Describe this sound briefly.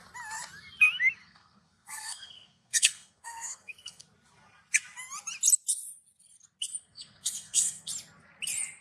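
Baby macaque squealing.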